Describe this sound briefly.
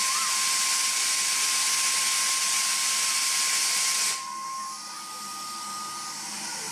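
Steam locomotive venting steam.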